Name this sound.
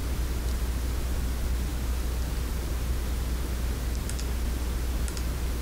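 mouse click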